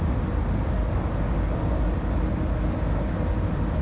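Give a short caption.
Steady low rumble of a tilting electric train running through a tunnel, heard from the driver's cab.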